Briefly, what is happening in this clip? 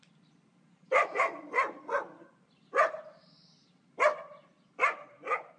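Dog barking in play, in short runs.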